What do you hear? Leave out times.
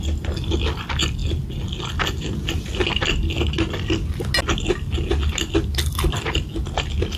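A person chewing a mouthful of stir-fried minced pork with Thai basil and rice close to the microphone, a run of irregular small crunching and mouth clicks. A metal spoon scrapes across a ceramic plate now and then.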